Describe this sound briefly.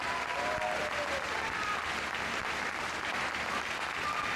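A large indoor audience applauding steadily, with voices calling out and cheering over the clapping.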